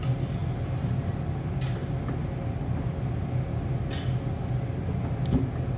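Metal ladle stirring a thick sauce in a steel wok, scraping and clinking against the pan now and then, over the steady low rumble of the gas stove's burner.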